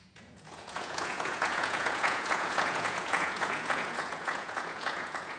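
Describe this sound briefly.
Congregation applauding.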